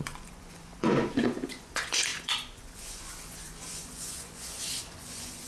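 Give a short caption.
Hands smoothing and scrunching styling gel through wet curly hair and rubbing it between the palms: soft squishing and rubbing.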